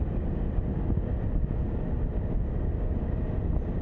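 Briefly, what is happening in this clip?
A train running steadily along the track, heard from on board: a constant rumble of wheels on rail with a faint steady hum over it.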